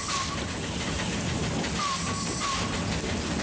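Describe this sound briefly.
Small steam locomotive running, heard from its front end: a continuous hiss of steam over a low rumble.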